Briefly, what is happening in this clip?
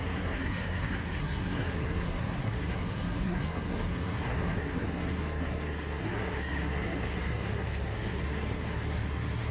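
Go-kart engine running steadily at speed. Its even note sits under a constant rushing noise.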